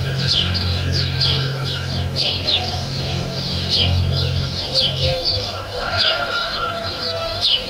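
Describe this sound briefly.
Songbirds singing together: dense high chirping all the way through, with whistled gliding phrases and soft, low coos repeated in short runs.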